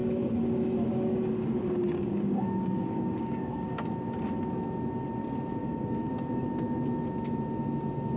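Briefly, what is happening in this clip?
Cabin noise inside an Airbus A320 on the ground after landing: a steady rumble of engines and airflow.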